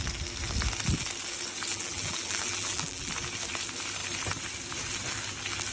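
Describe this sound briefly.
Sea bream sizzling steadily as it fries without oil in a Saladmaster electric skillet, with a spatula working under the fish.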